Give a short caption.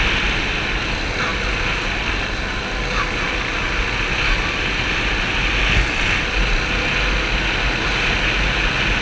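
Steady wind rush over a helmet-mounted camera while riding a Yamaha YBR 125 Custom, with the bike's small single-cylinder four-stroke engine running evenly underneath at a cruise.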